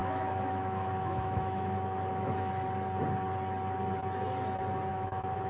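Steady background hum and hiss with two steady high tones running through it, without change.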